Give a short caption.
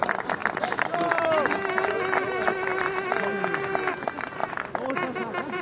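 Small crowd of players and spectators cheering and clapping just after a goal in amateur football, with scattered claps and shouts.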